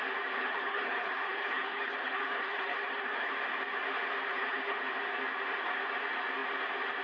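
Steady FM receiver hiss from an amateur radio tuned to 145.825 MHz, the ISS APRS packet frequency, with its squelch open. No packet or voice is coming through.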